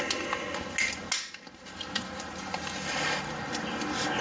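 A few faint, sharp clicks, the two loudest about a second in, over a quiet background hiss.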